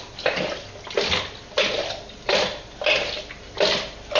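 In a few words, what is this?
developing tank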